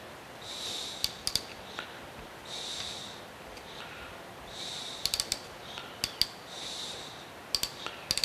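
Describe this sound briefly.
Ratchet thimble of a bore micrometer clicking as it is turned to seat the anvils in a bronze bearing bushing to measure its bore.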